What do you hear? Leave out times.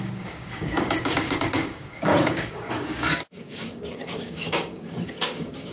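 Metal tapping and clinking as a sewing machine head is assembled by hand.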